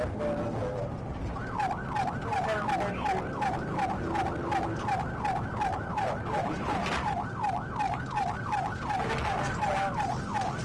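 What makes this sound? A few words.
police siren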